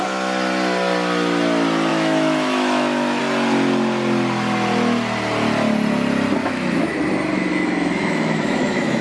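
Twin-turbocharged Coyote 5.0 V8 of a 2019 Ford Mustang GT running hard on a chassis dyno, with a thin high whine sliding slowly down in pitch above the engine note.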